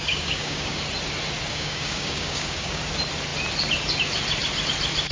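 Steady outdoor background noise with small birds chirping: a few short high chirps at the start, and a quick run of short repeated high notes in the last couple of seconds.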